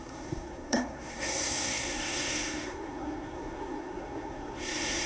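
A sharp click about half a second in, then a white foam block pushed across a hot-wire foam slicer's table, making a hissing rustle twice, with a faint steady hum underneath.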